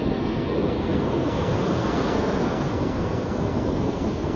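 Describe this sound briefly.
Ocean surf breaking and washing up a sandy beach, a steady rush of noise that swells and eases as waves come in, with wind rumbling on the microphone.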